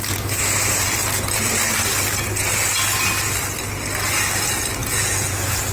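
Broken Marigold biscuit pieces sliding off a plate and pushed by hand into a pan, a dry, crisp clatter of many small pieces.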